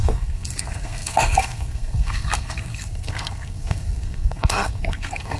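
Water splashing and trickling as a fishing net is hauled by hand out of shallow marsh water beside a wooden boat, with a fish caught in it. Two sharp slaps stand out, about a second in and again near the end.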